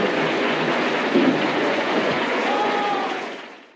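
Television studio audience applauding after a jazz number, heard on an old home acetate-disc recording of the broadcast. The applause fades out to silence in the last half second.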